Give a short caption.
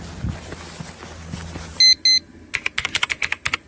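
Two short beeps.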